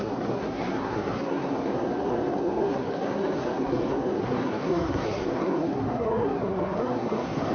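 Dubai Fountain's water jets and spray crashing back onto the lake, a steady loud rush of water.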